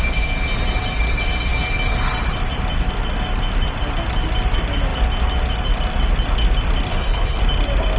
Severodvinsk, Russia - railway crossing
Railway crossing.
Железнодорожный переезд, предупреждающий сигнал и проезд поезда.
Severodvinsk, Arkhangelsk Oblast, Russia, 6 January 2013, ~16:00